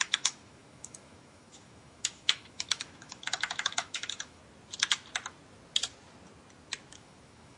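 Typing on a computer keyboard: irregular runs of key clicks with short pauses between them, the longest run about two to four and a half seconds in.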